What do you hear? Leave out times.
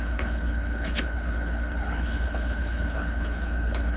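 Cardboard box being handled and worked open at its tape and flap: a few sharp clicks and taps.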